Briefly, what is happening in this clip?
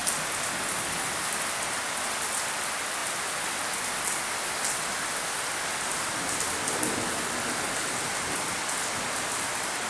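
Steady rain falling, with a sharp tick now and then from a drop striking close by.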